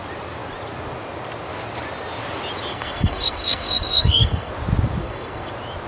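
Male ortolan bunting singing: a faint phrase of quick high notes a little over one and a half seconds in, then a clearer phrase of about five repeated notes ending on a lower note, around three and a half seconds in. A low thump just before the clearer phrase.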